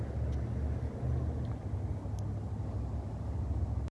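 Steady low outdoor rumble, with a few faint clicks from the phone being handled.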